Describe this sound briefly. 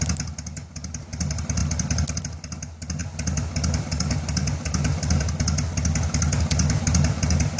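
Motorcycle V-twin engine tuned with a ThunderMax ECM, idling slowly at a low idle of about 647 rpm with a steady, rhythmic exhaust pulse.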